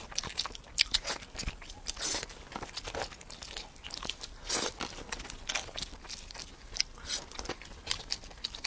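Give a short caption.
Eating sounds of shrimp being bitten and chewed, with many irregular crisp clicks and crunches as shrimp shells are peeled by hand.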